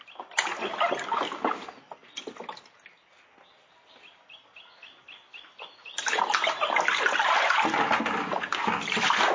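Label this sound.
water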